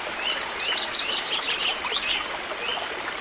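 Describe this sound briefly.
Steady trickle and rush of a running stream.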